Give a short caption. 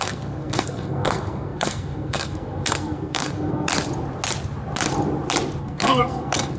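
Marching footsteps of a ceremonial color guard.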